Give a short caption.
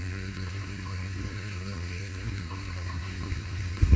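Open-air background: a low steady hum.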